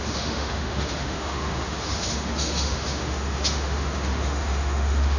Neringos sav., Lithuania - Forest Sounds
Recordist: Tamar Elene Tsertsvadze
Description: Inside Nida's forest. Birds, insects and wind passing the trees. Recorded with ZOOM H2N Handy Recorder.
3 August 2016